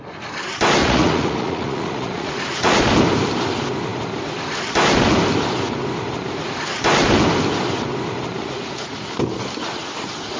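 Air-strike explosions: four heavy blasts about two seconds apart, each followed by a long rumbling roll-off, then a smaller fifth blast a couple of seconds later.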